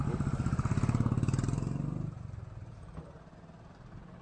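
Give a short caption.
A small-engined road vehicle passing close.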